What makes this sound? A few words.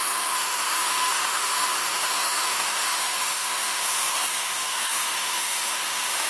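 power sander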